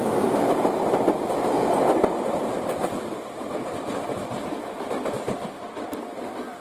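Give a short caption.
Tobu 30000 series electric train pulling away.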